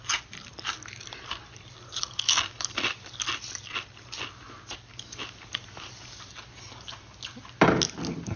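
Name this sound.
chewing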